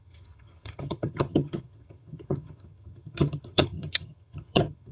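Irregular clicks and light knocks from a heat gun and its cord being handled and set down on a craft table, with a few louder knocks a few seconds in.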